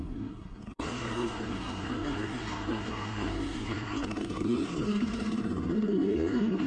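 Dirt bike engine running while being ridden down a trail. There is a brief dropout about half a second in. From about halfway on, the engine revs up and down repeatedly as the throttle is worked.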